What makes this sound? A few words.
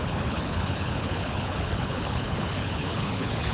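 traffic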